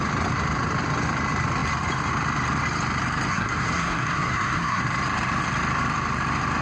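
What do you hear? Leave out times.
Walk-behind rotary tiller engine running steadily under load as its tines churn the soil.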